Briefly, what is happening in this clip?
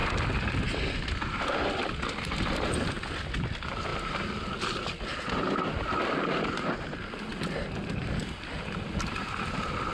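Specialized Enduro mountain bike descending a loamy dirt trail: tyres rolling over the ground, with the frame, chain and parts rattling and knocking over bumps, and wind buffeting the microphone.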